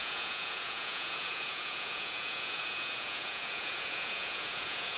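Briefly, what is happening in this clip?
Fighter jet engines running steadily on the ground: an even rush of noise with several steady high whine tones over it.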